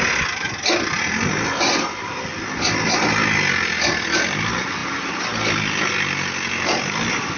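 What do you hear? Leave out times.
Backhoe loader's diesel engine running under load, its pitch rising and falling as the front bucket scoops soil and lifts it to tip into a tipper truck.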